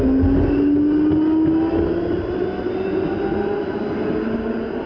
Sound effects > Vehicles
Tram00050924TramPassingSpeedingUp
Tram passing by with increasing speed after its stop. Recorded during the winter in an urban environment. Recorded at Tampere, Hervanta. The recording was done using the Rode VideoMic.
city, field-recording, tram, tramway, transportation, vehicle, winter